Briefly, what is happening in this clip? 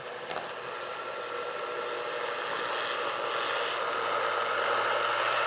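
Electric-powered XXXL scale model Hughes 500 helicopter with a 2.65 m rotor flying by: a steady whine from its electric drive over rotor noise.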